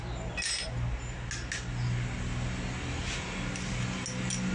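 Small metal parts of a diesel injection pump clicking and clinking as its levers are handled and fitted, a few sharp clicks with the loudest about half a second in. A steady low hum runs underneath.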